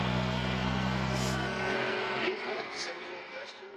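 A car engine running loud and steady, starting abruptly, then fading away over the last two seconds, with a voice and a few short clicks as it fades.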